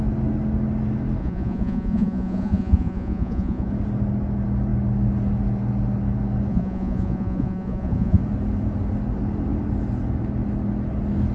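Car engine and road noise heard from inside the cabin while driving at a steady speed: a steady low drone.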